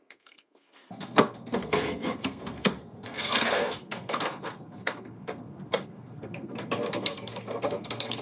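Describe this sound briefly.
Rapid, irregular knocking and rubbing of wood pieces.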